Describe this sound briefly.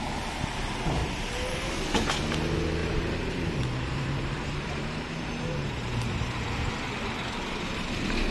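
An engine running close by.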